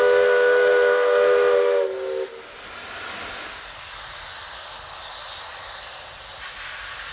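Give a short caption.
East Broad Top No. 16, a narrow-gauge 2-8-2 steam locomotive, venting steam with a loud hiss from its open cylinder cocks.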